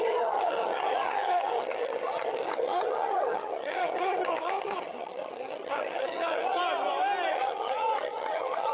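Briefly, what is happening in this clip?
Many voices talking and shouting over each other, players and spectators at an amateur football match, with no single voice clear.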